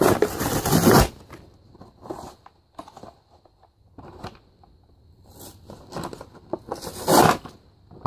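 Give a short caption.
Toy packaging being torn open by hand: cardboard and plastic tearing and crinkling in irregular bursts.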